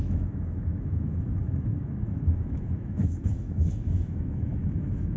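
Car engine and road rumble heard from inside a moving car, steady and low, with a few short knocks around the middle.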